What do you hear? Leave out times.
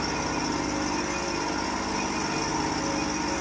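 CK6432 CNC lathe's live-tool spindle running an end mill against a threaded steel tube: a steady machine whine with constant tones over a low, slowly pulsing hum.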